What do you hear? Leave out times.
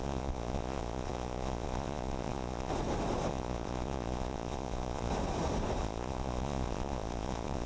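Steady rushing wind noise on the microphone of a vehicle moving at highway speed, mixed with road and engine noise.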